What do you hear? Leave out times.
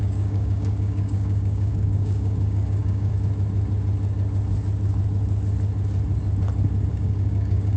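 Dodge pickup truck's engine idling steadily with an even low hum, with a few faint clicks over it.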